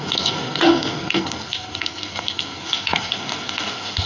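Chopped onions frying in hot oil in a kadai: a soft sizzle with many small, irregular crackles and pops, and one sharp knock about a second in.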